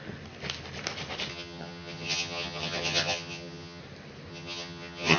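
Fillet knife slicing along a red porgy on a plastic cutting board, small scraping and ticking strokes as the blade works the fillet off the bones, with a cluster of them in the middle and one louder knock near the end.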